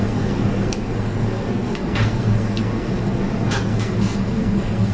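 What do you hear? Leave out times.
Steady hum of kitchen ventilation over a charcoal grill.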